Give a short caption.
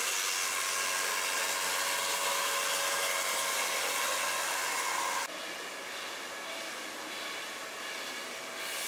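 High-speed CNC router spindle milling a foam boat hull mould: a steady high-pitched whine with the hiss of the cutter chewing through the foam.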